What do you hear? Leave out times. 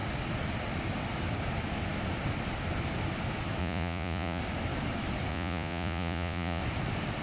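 Rushing water of a rocky stream pouring over boulders in rapids: a steady, unbroken rush.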